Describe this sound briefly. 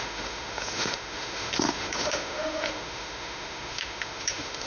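A canvas zippered bag being handled on the ground: fabric rustling and small clattering knocks.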